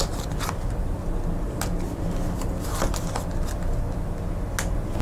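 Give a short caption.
A deck of cards shuffled and handled by hand: runs of quick card clicks and slides in bursts. Cards are turned over and laid down on the cloth.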